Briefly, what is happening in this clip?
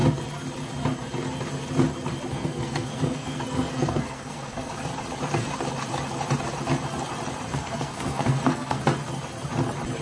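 Electric meat grinder's motor running with a steady hum while its auger turns, with scattered sharp crackles and clicks from crumbly powdery material being crushed.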